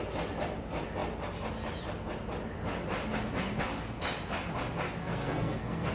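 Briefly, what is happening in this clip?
Loud continuous mechanical rumble with a steady low hum and many irregular sharp clicks.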